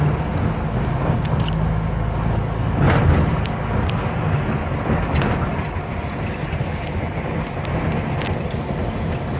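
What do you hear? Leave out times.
Road and engine noise from inside a moving car.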